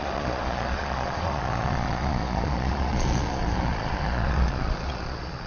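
Wind buffeting the microphone: a steady, uneven rumble with a hiss over it.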